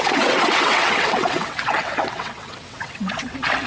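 Shallow water splashing and sloshing as people wade and grope for fish by hand. It is busy in the first two seconds, eases off, then picks up again near the end.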